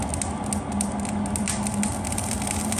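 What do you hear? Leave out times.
Wood fire crackling in a fireplace insert.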